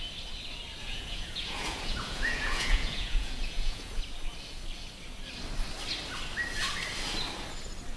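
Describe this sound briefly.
Outdoor ambience with many birds calling.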